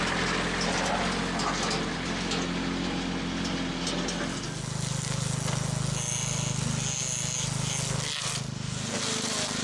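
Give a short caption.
Small engines running steadily in short clips.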